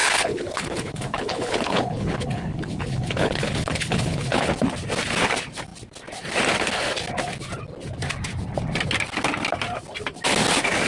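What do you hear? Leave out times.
Cordless battery mini chainsaw cutting through a tree branch in a few short bursts.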